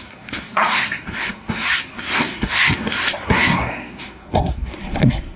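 A shop rag rubbing over a plywood workbench in a run of short swishes, then a few sharp knocks near the end.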